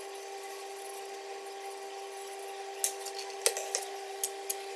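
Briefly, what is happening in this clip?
A paintbrush working white glue over MDF speaker-box panels: faint brushing and handling.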